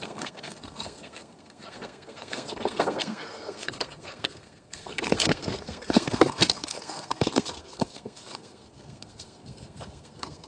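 Irregular rustling, scraping and light knocks of a hand and a handheld phone moving against the engine and its parts, with a cluster of sharper knocks a little past halfway.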